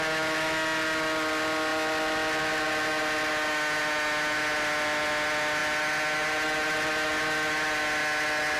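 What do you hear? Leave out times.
Brushless electric motor and propeller of an FPV fixed-wing RC plane in flight, a steady whine heard close through the onboard camera's microphone, with rushing wind noise underneath.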